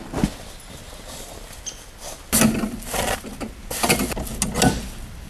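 Camping gear being handled: short rustles and knocks, a longer rustle about two and a half seconds in, and one sharp click about four and a half seconds in.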